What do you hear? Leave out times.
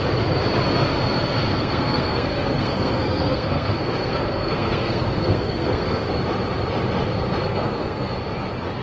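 Freight wagons rolling across a steel trestle railway viaduct: a steady rumble with a continuous high-pitched wheel squeal.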